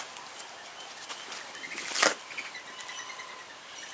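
Low-level background with a few faint clicks and one brief scraping knock about two seconds in.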